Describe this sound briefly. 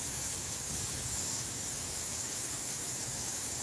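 Steady high-pitched hiss with no separate events.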